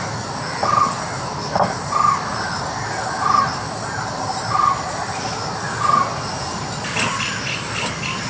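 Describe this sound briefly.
Outdoor rural ambience.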